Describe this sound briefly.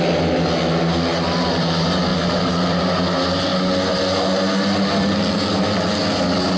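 Several speedway motorcycles racing, their 500 cc single-cylinder methanol engines revving up and down in pitch, one layered over another, as they power round the track.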